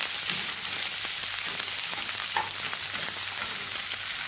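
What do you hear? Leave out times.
Sliced onions sizzling in butter in a nonstick pan as they are stirred, with scattered scrapes and taps of the spatula on the pan.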